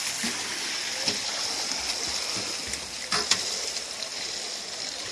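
Pool water splashing and washing as swimmers kick through it after a dive start, with a few short sharp knocks about a second and a half and three seconds in.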